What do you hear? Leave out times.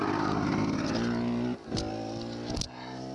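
GasGas enduro dirt bike engine running at a steady idle while the bike is handled.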